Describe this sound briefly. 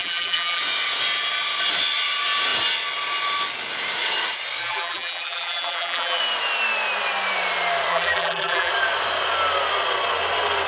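Evolution S355MCS 14-inch metal-cutting chop saw cutting through 2-inch square tubing, about eighth-inch wall, on a 45-degree miter.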